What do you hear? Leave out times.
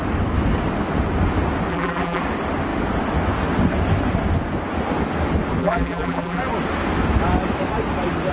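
Heavy storm surf breaking over rocks, with strong wind gusting across the microphone.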